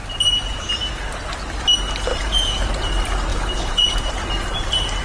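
A small rainforest creek trickling faintly, with short high-pitched calls repeating every half second or so.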